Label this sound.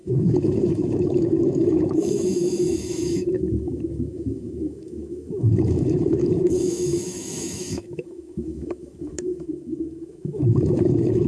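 diver breathing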